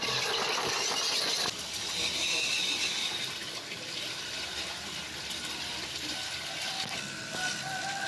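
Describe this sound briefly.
MN99S remote-control 4x4 crawler's electric motor and gearbox whining in three bursts as it drives.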